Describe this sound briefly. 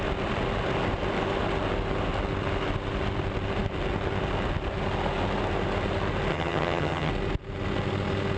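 Helicopter in flight: a steady engine and rotor drone with a constant rushing noise on the microphone.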